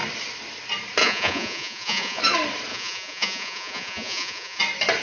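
Chicken pieces sizzling as they fry in hot oil in a stainless steel pot on high heat, the bhuna stage of browning. A metal spoon scrapes and knocks against the pot at irregular intervals as the chicken is stirred.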